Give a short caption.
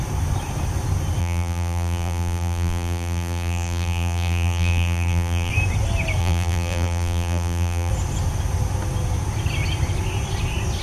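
Outdoor ambience: a steady low rumble.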